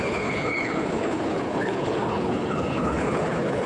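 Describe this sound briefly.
Steel roller coaster train running along its track with a steady rumble, with a few faint high wheel squeals.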